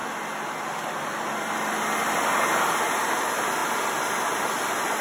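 1996 Ford F-150 engine running at a high idle just after a hard start, heard at the open engine bay as a steady rushing noise that grows a little louder about one and a half seconds in.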